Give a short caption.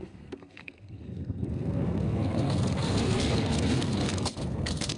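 Mountain bike tyres rolling fast over the slats of a wooden boardwalk ramp: a dense rattling rumble full of clatters from the plank joints, with wind on the microphone.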